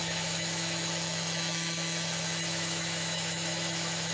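CNC spindle running steadily with a 6 mm carbide end mill taking a light side cut (0.1 mm wide, 10 mm deep) along a hardened steel bar, giving an even hum with a faint high whine; the cut puts no audible load on the spindle.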